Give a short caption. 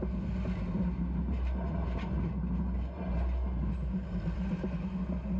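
A train's cars rolling directly over the rails above, a loud steady low rumble.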